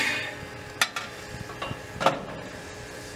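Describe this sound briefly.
Small steam tank locomotive standing in steam, hissing steadily.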